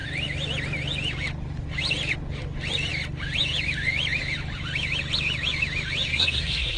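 Line-counter baitcasting reel being cranked fast to bring in a hooked striped bass. Its gears give a wavering whine that rises and falls with the turns of the handle, over a steady low hum.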